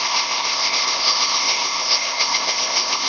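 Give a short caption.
Large sawmill band saw running and ripping a thick timber slab into planks.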